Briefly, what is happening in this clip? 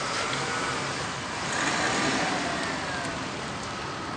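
BMW E46 320i's straight-six petrol engine running as the car drives slowly past at close range, with tyre noise.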